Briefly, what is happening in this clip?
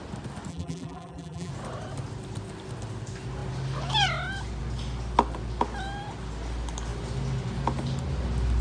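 Calico cat meowing several times.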